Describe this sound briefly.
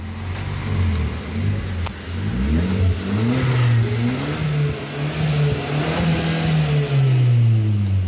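Maruti Ciaz engine revved repeatedly through an aftermarket HKS Hyper Power exhaust.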